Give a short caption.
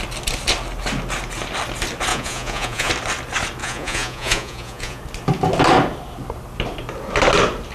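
Handling of foil-backed mylar film and lifter equipment: a run of small clicks and rustles.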